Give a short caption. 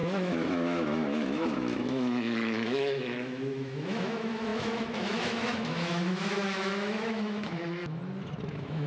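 Rally car engines at full throttle, revving up and dropping back over and over through gear changes and lifts.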